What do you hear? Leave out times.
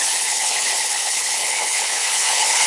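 CNC plasma cutter torch cutting metal plate: a steady hiss of air that drops off briefly.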